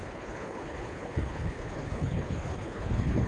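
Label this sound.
wind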